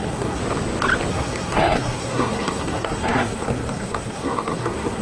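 Young kittens, one to three weeks old, giving short high squeaky mews, four in the first three and a half seconds, with faint light ticks in between.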